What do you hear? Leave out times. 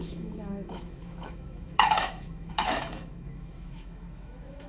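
Steel spoons and bowls clattering and clinking as they are handled and set down on a table.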